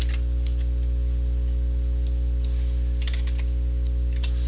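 A handful of faint computer mouse and keyboard clicks, scattered through, over a steady low hum.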